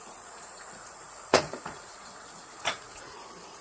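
Two sharp knocks of metal cookware being handled, about a second and a half apart, the first louder, over a faint steady hiss.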